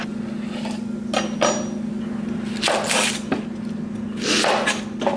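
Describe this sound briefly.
Kitchen knife chopping butternut squash on a plastic cutting board.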